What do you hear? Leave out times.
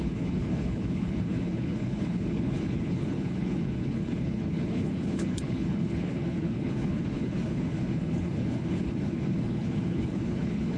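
Steady cabin noise inside a Boeing 737-800 taxiing, its CFM56-7B engines at low taxi thrust under a constant hum. A few faint light ticks come through now and then.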